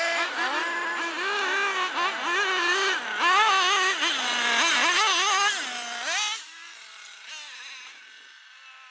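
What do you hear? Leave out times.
Small nitro engine of a 1/8-scale RC car revving hard and easing off again and again, its pitch rising and falling quickly.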